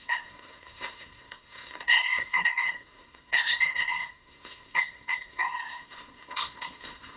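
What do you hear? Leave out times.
A Yorkshire terrier whining in repeated runs of short, wavering high notes while nosing at a wrapped present. Brief scuffs and rustles of wrapping paper come between the runs.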